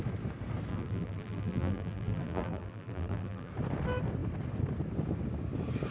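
Wind buffeting the microphone as a steady, loud low rumble. About four seconds in there is one short pitched beep-like tone.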